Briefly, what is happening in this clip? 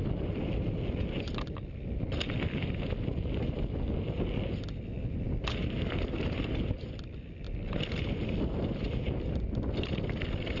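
Mountain bike ridden fast down a dirt and gravel trail, heard from a chest-mounted camera: a steady heavy rush of tyre rumble and wind on the microphone with rattling clicks from the bike.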